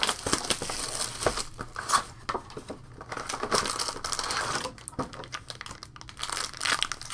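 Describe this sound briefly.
Foil trading card pack wrappers and box packaging crinkling and tearing as the packs are handled and opened, with a few sharp clicks and taps in between.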